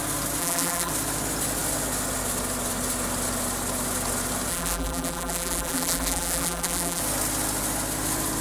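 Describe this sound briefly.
Fiat 640 tractor's four-cylinder diesel engine running steadily.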